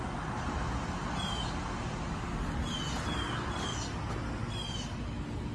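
A bird calls five times, each a short high whistle that slides downward, over a steady outdoor rumble and hiss.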